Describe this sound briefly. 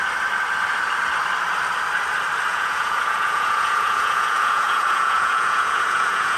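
S scale model trains running, a steady motor whir with wheels rattling on the track. It grows louder as the locomotives and freight cars come past close by.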